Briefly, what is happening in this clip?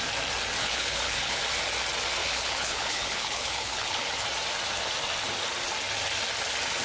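Chicken frying in hot oil in an iron karahi, a steady sizzle. The oil has separated from the masala.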